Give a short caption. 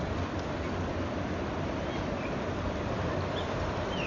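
Steady rush of a muddy river flowing over rocks and shallows.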